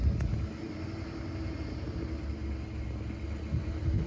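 Gas engine of a 2005 Chevrolet refrigerated box truck idling steadily, with gusts of wind rumbling on the microphone.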